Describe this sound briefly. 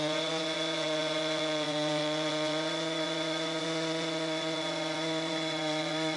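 Two-stroke gasoline chainsaw cutting through a log at full throttle in two long cuts.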